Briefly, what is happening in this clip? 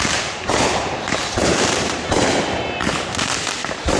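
Aerial fireworks bursting overhead: an irregular rapid series of sharp bangs with a dense hiss between them.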